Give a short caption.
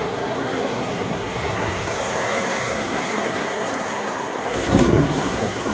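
Wind blowing across the microphone over the wash of the sea, a steady rushing noise.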